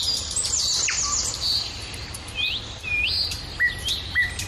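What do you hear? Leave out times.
Several small birds chirping and calling.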